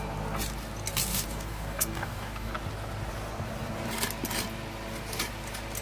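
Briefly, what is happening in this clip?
Garlic cloves peeled by hand: faint papery crackles of the skins and scattered light clicks, spread unevenly.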